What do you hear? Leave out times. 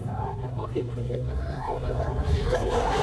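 Several women chattering over one another, with a steady low rumble underneath from the vehicle carrying them.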